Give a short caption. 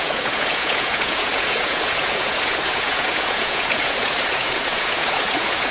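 Steady rush of splashing water from a mountain stream and waterfall: an even, bright hiss with no pauses.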